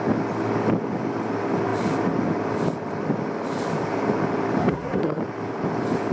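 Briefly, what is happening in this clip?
Mercedes-Benz MB-trac 1100's OM366A turbocharged inline-six diesel running steadily while the tractor drives, heard from inside the cab, with frequent rattles and knocks from the cab throughout.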